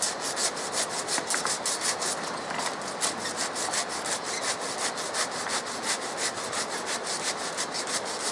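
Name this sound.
hand saw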